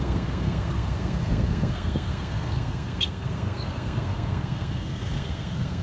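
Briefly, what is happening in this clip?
Many motorcycle engines running together in a slow road procession, a steady low rumble throughout.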